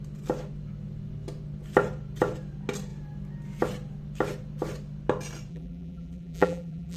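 Chef's knife chopping green bell pepper on a wooden cutting board: about a dozen sharp knife strikes against the board, unevenly spaced at roughly two a second. A faint steady low hum runs underneath.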